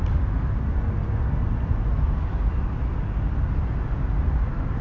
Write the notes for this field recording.
Train are passing by. In the same time a concert is taking place near Floridsdorf bridge.